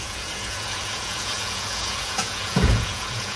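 Raw chicken pieces sizzling in hot oil and fried onions in a pot, a steady hiss over a low hum. A click and then a heavy thump about two and a half seconds in as more chicken drops from the colander into the pot.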